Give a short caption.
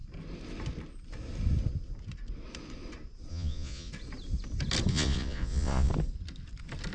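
Irregular clicks, rattles and knocks of fishing gear being handled on a kayak while a hooked bass is landed, over a low rumble of wind on the microphone.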